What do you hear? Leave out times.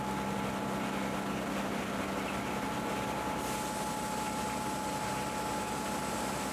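CNC vertical milling machine cutting a billet aluminium turntable chassis plate with an end mill under flood coolant: a steady spindle and cutting whine over the hiss of the coolant spray.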